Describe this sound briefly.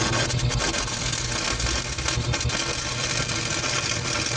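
Stick-welding arc crackling steadily as an electrode burns onto the steel floor.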